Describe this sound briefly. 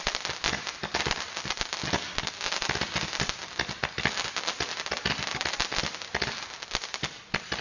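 Fireworks firing.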